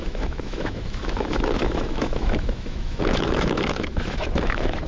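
Wind rumbling on the microphone, with the rustle and flap of a canvas backpack being handled and opened; a louder surge of rustling comes about three seconds in.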